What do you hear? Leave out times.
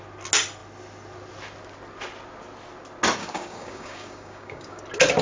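Kitchen handling noises from a tin can.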